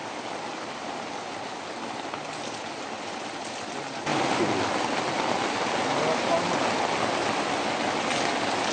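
Heavy rain falling on a plastic-sheet roof: a steady hiss of rain that gets suddenly louder about four and a half seconds in.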